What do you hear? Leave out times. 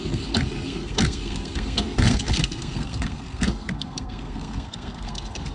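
Cervelo Aspero gravel bike on 47 mm tyres riding rocky dirt singletrack. A heavy rumble of wind and vibration on the microphone runs under tyre noise on dirt and rock, with frequent rattles and knocks from the bike over roots and rocks.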